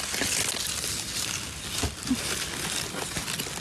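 Dry fallen leaves and grass rustling and crackling as a gloved hand pushes through the leaf litter around a mushroom.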